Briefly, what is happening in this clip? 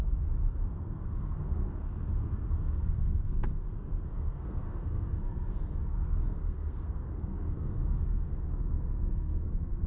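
Cabin of a 2023 Volkswagen ID. Buzz Cargo electric van driving slowly on a city road.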